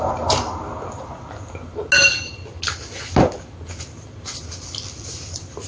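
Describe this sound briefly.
Noodles being slurped.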